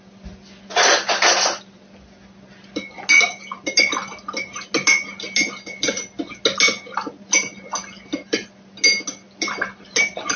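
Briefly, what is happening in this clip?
A spoon stirring briskly in a ceramic mug, clinking rapidly and steadily against its sides so that the mug rings faintly.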